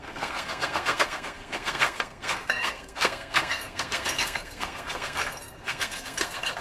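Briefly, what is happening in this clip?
Granola poured from a plastic bag into a ceramic bowl.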